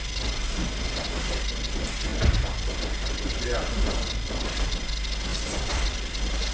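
Judo training hall during standing sparring: a steady background of room noise and faint voices, with one thump about two seconds in.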